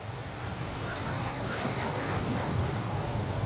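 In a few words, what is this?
waves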